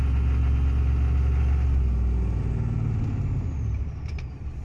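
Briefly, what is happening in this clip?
Ford 7.3 IDI V8 diesel with a new stage-one turbo pulling in first gear, heard inside the cab.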